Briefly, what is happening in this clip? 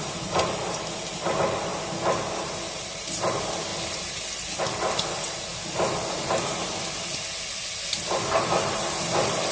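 Firecrackers going off outside in a rumbling, crackling din.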